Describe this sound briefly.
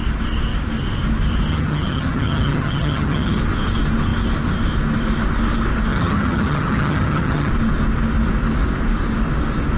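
Wind turbine spinning fast in a storm.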